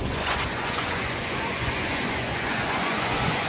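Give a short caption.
Sea waves washing onto a beach: a steady rushing hiss, with faint voices.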